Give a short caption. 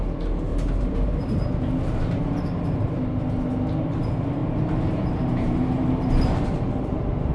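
Mercedes-Benz O530 Citaro city bus with ZF Ecomat automatic gearbox driving, heard from inside the passenger cabin: a steady diesel engine drone whose pitch rises and falls slowly, with occasional rattles from the interior fittings.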